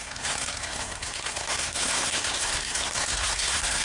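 Clear plastic bags of diamond-painting drills crinkling as they are folded and packed into a larger plastic bag, the crackling growing busier and louder about one and a half seconds in.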